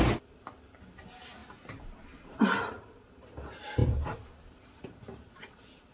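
A loud busy background cuts off sharply under half a second in, leaving a quiet room. Two soft handling sounds follow, about two and a half and four seconds in, as plastic toothpaste tubes are picked up from a table.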